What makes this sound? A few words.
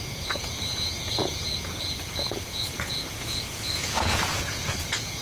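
crickets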